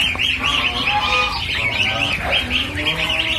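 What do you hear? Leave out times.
A flock of ducklings peeping together in a dense, continuous chorus, with a few lower calls in between. The birds are frightened and keeping away from the person in the coop.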